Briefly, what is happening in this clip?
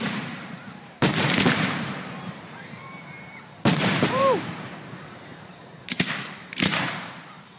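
Aerial firework shells bursting, about seven loud bangs, each trailing off in a long rolling echo.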